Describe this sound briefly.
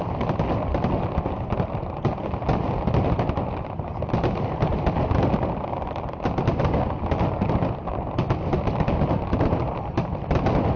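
Aerial fireworks display: rapid, overlapping bangs and crackle from many shells bursting at once, dense and unbroken throughout.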